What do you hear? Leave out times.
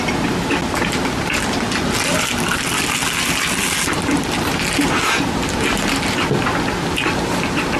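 Close-up eating sounds: biting into and chewing a bulgogi burrito in a flour tortilla, with small crunches and clicks throughout.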